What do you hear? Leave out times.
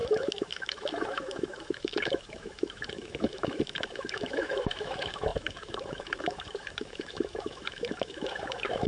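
Underwater sound picked up by an action camera held below the surface on a coral reef: muffled gurgling and sloshing that swells a few times, over a constant fine crackle of small clicks.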